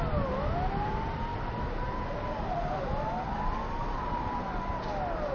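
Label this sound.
siren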